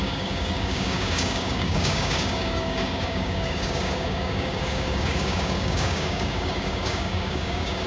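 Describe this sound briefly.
Inside the cabin of an Irisbus Cityclass CNG city bus under way: steady low drone of the compressed-natural-gas engine and driveline.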